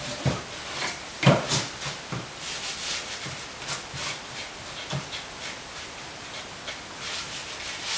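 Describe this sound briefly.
A damp sponge rubbing and scrubbing acrylic paint onto a gesso-textured canvas in uneven strokes.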